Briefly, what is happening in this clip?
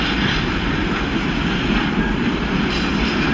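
Container freight train rolling away along the track: a steady rumble of wagon wheels on the rails that holds at an even level.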